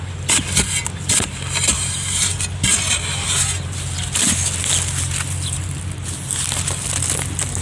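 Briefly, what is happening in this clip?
Metal-bladed digging tool scraping and chipping at dry clay soil around a crab burrow, with crumbling earth: irregular scrapes and knocks.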